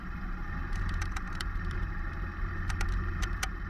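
Motorcycle engine running steadily as the bike rides along a rough gravel road, a low rumble with scattered clicks and rattles.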